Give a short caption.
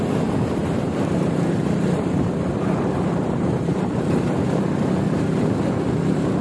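Motorcycle engine running steadily while riding along a road.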